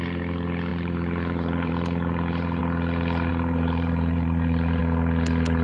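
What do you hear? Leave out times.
A steady motor or engine drone held at one pitch, growing gradually louder.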